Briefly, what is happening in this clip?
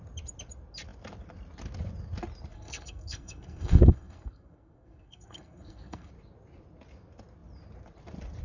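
Great tits landing on, feeding at and flying off a wooden feeder tray: wing flutters and small knocks and rustles among the seed, with a few faint high calls.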